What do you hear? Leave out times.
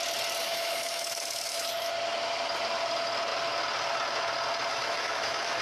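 Bridgeport milling machine's end mill taking a climb-milling cut through a slot in an aluminum block at 700 RPM: a loud, steady cutting noise over a steady machine hum.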